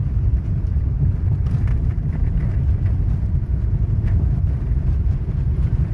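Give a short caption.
Car driving on a wet, slushy road, heard from inside the cabin as a steady low rumble of engine and tyres.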